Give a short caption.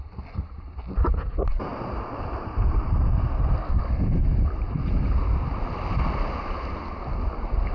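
Wind rumbling on the microphone over the rush of surf.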